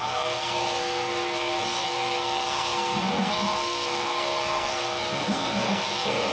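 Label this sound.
hair clippers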